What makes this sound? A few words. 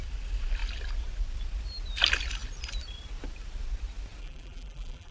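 fish splash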